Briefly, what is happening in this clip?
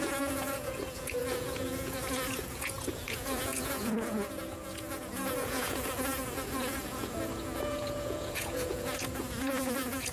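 Buzzing tones that hold and shift between a few pitches, over frequent small clicks and smacks of eating blood cockles by hand.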